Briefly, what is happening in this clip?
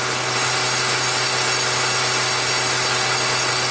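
Bacharach diesel injection pump test stand running steadily at about 2000 rpm, driving a VE rotary injection pump that feeds a set of PowerJet Stage 2 injectors during a flow test.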